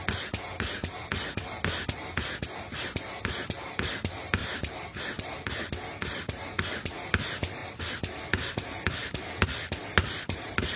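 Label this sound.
air pump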